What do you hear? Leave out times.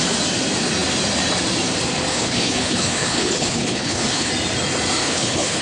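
Freight cars of a fast-moving Union Pacific mixed freight train rolling past at close range, steel wheels running on the rails in a loud, continuous din.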